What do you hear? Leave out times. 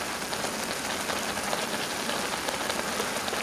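Close-miked slurping of hot instant ramen noodles.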